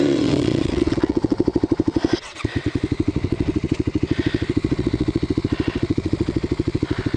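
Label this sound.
motorcycle engine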